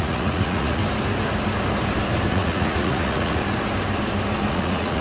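Dodge 4.7-litre V8 idling rough with a misfire on cylinder 4, a steady low running note. The miss comes from a cam follower that has spat out of the number 4 exhaust valve, likely from a collapsed lifter.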